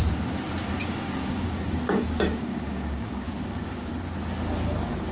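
A glass tumbler clinking sharply against the rim of a glass bowl a few times as water is poured into flour, with a steady low hum underneath.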